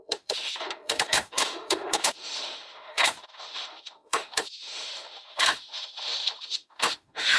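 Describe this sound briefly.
Small magnetic balls snapping together with sharp, irregular clicks, and a rattling clatter of balls rolling and knocking against each other between the snaps.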